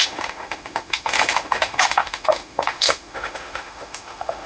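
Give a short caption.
A toy figure's stiff plastic packaging being pulled apart by hand: irregular crinkles and sharp snaps.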